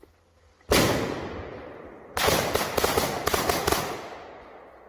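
Fireworks going off: one loud bang about a second in, then a rapid string of about eight sharp cracks over a second and a half, each ringing away with echo.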